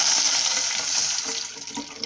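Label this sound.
sizzling oil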